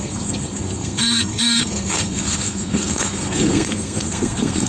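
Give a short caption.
Hands handling cardboard packaging and bubble wrap: scattered rustles, crinkles and light taps as a printed sleeve is slid aside and the box lid is opened.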